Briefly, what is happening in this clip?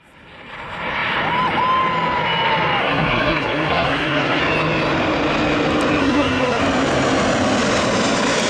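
Two Airbus A340 airliners and smaller escorting aircraft making a low formation flyover.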